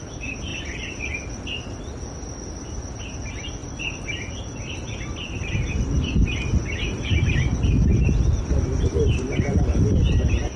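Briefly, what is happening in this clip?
Outdoor ambience of a steady high-pitched insect drone, like crickets, with scattered bird chirps throughout.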